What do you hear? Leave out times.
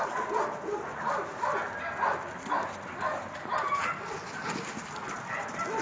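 Two young shepherd-type dogs barking in play as they wrestle, a rapid run of short barks, over the crackle of dry leaves under their paws.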